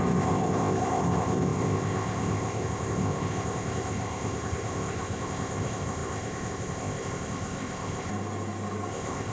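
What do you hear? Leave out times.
LG Direct Drive front-loading washing machine running a wash cycle: a steady hum and whir of the direct-drive motor turning the drum with laundry inside.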